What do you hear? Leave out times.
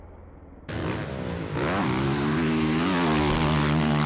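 Motocross dirt bike engines revving hard, the pitch climbing and dropping again and again as the throttle is opened and closed, with abrupt breaks between passes.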